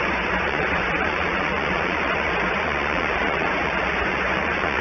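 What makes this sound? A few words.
background hiss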